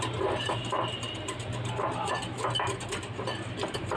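Wire whisk beating a thin maida (flour) and water batter in a glass bowl: quick, irregular clicks and taps of the wires against the glass.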